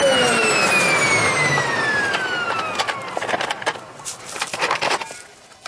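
Table saw motor and blade winding down after being switched off: a whine that falls steadily in pitch and fades over about three and a half seconds. It is followed by a few light clicks and knocks of wood and jig parts being handled on the crosscut sled.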